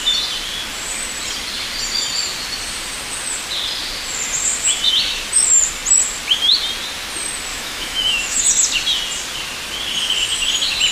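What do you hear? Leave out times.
Small birds chirping and singing in many short, quick phrases, over a steady outdoor hiss.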